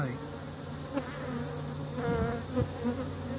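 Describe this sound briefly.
A honeybee colony buzzing over an open hive box: a steady low hum, with single bees flying close and passing with wavering rises and falls in pitch.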